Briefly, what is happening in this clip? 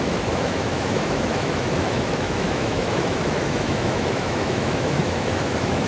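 Mountain river water pouring over rocks at a small waterfall cascade, a steady, even rush with no breaks.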